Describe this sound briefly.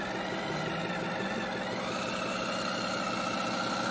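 Radio-controlled toy excavator running: a steady engine-like drone with the whine of its electric motors rising and falling as the arm and bucket work.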